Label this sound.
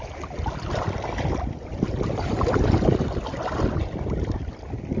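stream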